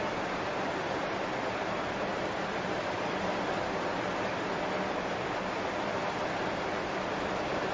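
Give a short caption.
Heavy rain falling on banana leaves, a steady, even hiss with no separate drops standing out.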